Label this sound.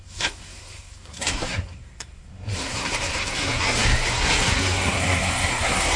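diesel engine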